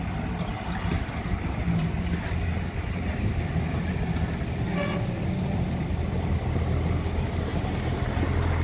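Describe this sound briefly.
A train of wooden-bodied passenger coaches rolling past on the rails: a steady rumble and clatter of wheels that grows a little louder.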